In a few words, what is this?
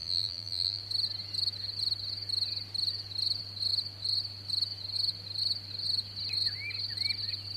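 insect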